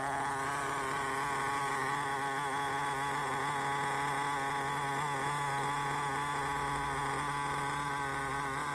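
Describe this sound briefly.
Nitro glow engine of a 1/10 VRX XR4 rally car idling steadily on its first break-in run, a high buzzing note whose pitch wavers slightly.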